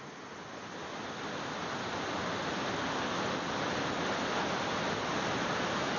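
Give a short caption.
A waterfall's white water rushing over stepped rock ledges, a steady, even roar of water.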